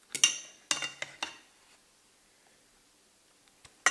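Metal ladle clinking against a saucepan while sauce is scooped out: a quick run of clinks in the first second and a half, then one more about four seconds in.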